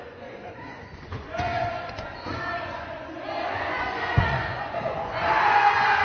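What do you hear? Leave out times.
Players shouting and calling out in a gym hall during a dodgeball game.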